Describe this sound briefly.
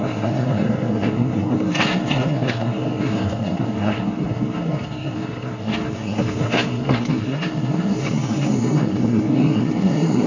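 Small train rolling along narrow-gauge track: a steady rumble of wheels on rail with irregular clacks over the rail joints.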